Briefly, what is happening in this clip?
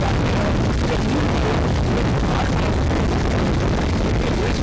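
Loud, steady, distorted noise from an overloaded recording, with a man's voice through a handheld microphone faintly buried in it.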